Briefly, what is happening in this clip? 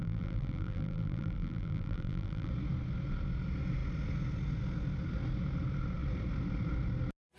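Motorcycle cruising at steady highway speed: its engine drones evenly under heavy wind rumble on the microphone.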